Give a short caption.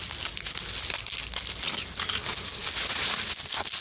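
Bubble wrap crinkling and crackling unevenly as hands pull it open and off a small object.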